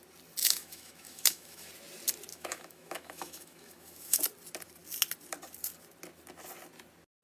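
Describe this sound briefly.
Hands tearing apart a cut block of textured slime, with scattered soft crackles. After a short pause, hands knead and press a glossy slime, giving many sharp clicks and pops in quick succession.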